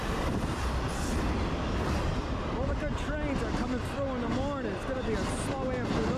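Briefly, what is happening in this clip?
Norfolk Southern intermodal freight train's double-stack well cars rolling past close by: a steady, loud rumble and clatter of steel wheels on the rails.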